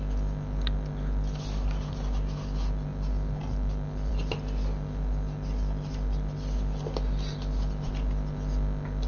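Paper pages of a model kit's instruction booklet being turned and handled: faint rustles and a few soft clicks, over a steady low hum that pulses evenly.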